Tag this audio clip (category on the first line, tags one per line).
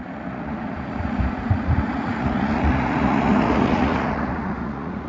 Sound effects > Vehicles
studded-tires
asphalt-road
car
wet-road
moderate-speed
passing-by